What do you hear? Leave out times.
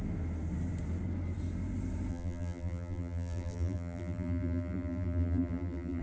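Peugeot Boxer van driving, its diesel engine and road noise making a steady low rumble as the engine note drifts up and down.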